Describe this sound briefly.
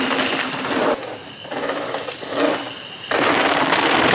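Full-suspension mountain bike ridden over a forest trail, its tyres crunching and crackling through dry fallen leaves and over dirt. The noise swells several times as the bike passes close and changes abruptly between short clips.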